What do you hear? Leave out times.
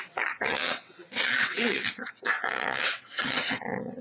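American Staffordshire terrier growling in repeated short bursts while being wrestled by hand: play growling, not aggression.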